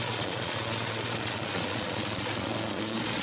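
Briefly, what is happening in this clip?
Triumph Tiger overhead-valve parallel-twin motorcycle engine running at idle, with the revs rising and falling a few times.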